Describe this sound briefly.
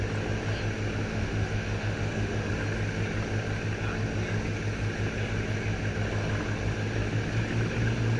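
Speedboat engine running steadily at speed, a low drone over a steady rushing noise.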